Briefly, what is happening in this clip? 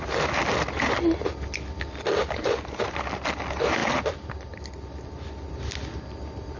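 Crunchy shrimp-flavoured crackers bitten and chewed close to the microphone.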